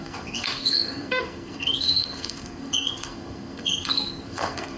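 Capuchin monkey giving a string of short, high-pitched peeps that glide upward, several spread across a few seconds, with a few sharp clicks between them.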